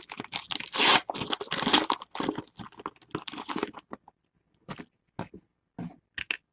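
Foil trading-card pack being torn open by hand, the wrapper crinkling and crackling for about four seconds, then a few short crinkles and taps near the end.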